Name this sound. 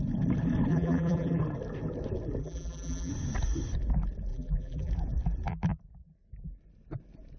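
underwater noise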